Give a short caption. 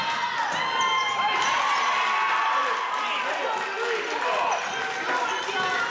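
Gym sound of a girls' basketball game in play: many voices of players and spectators overlapping throughout, with a basketball bouncing on the hardwood floor, echoing in the hall.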